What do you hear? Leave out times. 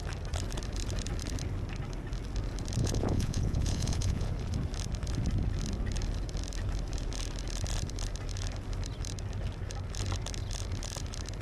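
Riding a bicycle over pavement: wind rumbling on the microphone over steady tyre and road noise, with a few sharp knocks and rattles spread through as the bike rolls over bumps and cracks.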